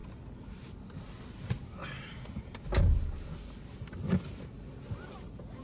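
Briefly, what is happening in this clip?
Inside a Toyota SUV: a low steady rumble broken by about five heavy thumps.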